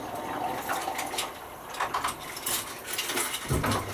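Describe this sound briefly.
Indesit IWC6165 washing machine running early in its wash cycle: a steady motor hum as the drum turns.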